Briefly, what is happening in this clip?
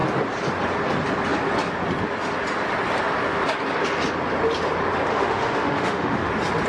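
Heavy track-laying machine running loudly and steadily with a low hum.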